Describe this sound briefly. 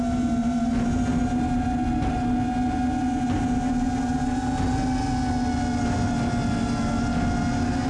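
FPV quadcopter's Emax 2400kv brushless motors and propellers running steadily, a loud buzzing drone whose pitch wavers slightly with throttle, over a low rush of wind on the on-board microphone.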